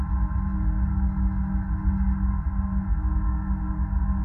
mobile tower at the road. contact microphones on the tower's support wires